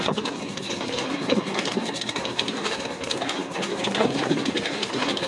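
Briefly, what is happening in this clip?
Hardtail mountain bike rattling as it rolls over a rough, dry dirt trail: a fast, unbroken clatter of many small knocks.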